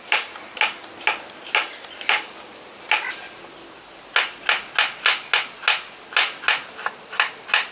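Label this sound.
knife chopping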